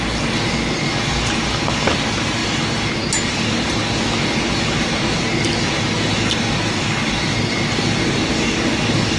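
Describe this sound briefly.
A few light clinks of a metal spoon and fork against a food container.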